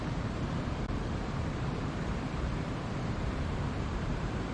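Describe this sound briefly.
Steady rush of running water.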